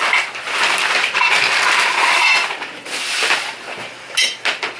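Clear plastic packaging crinkling and rustling as it is handled, with small clicks, then two sharp knocks about four and a half seconds in.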